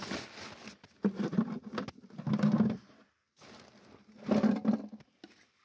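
Scraping and rustling as a plastic bucket is handled and set down on dirt, with plastic sheeting moved about. It comes in four bursts with short pauses between them.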